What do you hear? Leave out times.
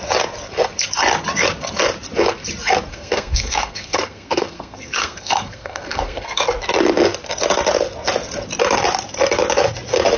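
Hard ice being bitten and chewed: a dense, irregular run of sharp crunches and cracks, with ice pieces clinking as they are picked from a plastic tray.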